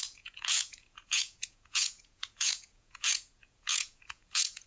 Ratchet Wrench Fast Multiple
A socket wrench ratcheted at a fast speed. 2 more variations of this sound can be found in the same pack "Tools". Those are at an average and slow speed.
changing, crank, cranking, mechanic, ratcheting, repair, tire, tool, worker, working